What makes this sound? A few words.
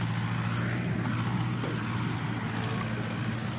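tractor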